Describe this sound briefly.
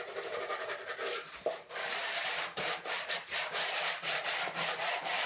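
Wooden float rubbed back and forth over Mapei Mapeguard UM uncoupling membrane to press it into the wet thinset mortar beneath: a steady scraping swish of quick repeated strokes, with a few short breaks between passes.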